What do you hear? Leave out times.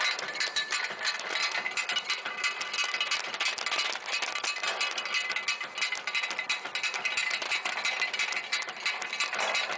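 ZP-27D rotary tablet press running, pressing salt tablets: its punches and turret make a steady, rapid stream of clicks with no pause.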